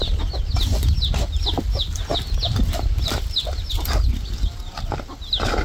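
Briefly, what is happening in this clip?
Shovel and hoe blades knocking and scraping into dry, stony soil in scattered strikes, over a steady run of quick, high chirping from birds.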